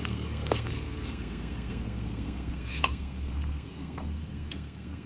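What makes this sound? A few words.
vehicle engine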